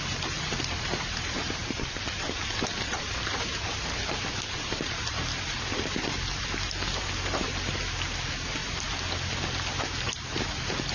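Steady rain falling, with many separate drops splashing close by and one sharper splash about three quarters of the way through.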